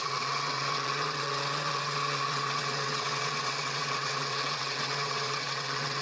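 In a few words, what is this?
blender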